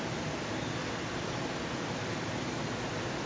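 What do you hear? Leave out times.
A steady, even rushing noise that does not change.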